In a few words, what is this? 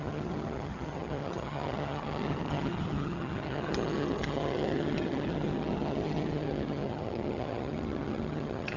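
ocean surf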